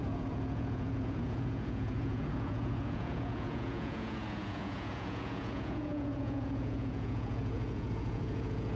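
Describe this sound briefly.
Aprilia RSV4's V4 engine idling steadily through an Akrapovič titanium exhaust.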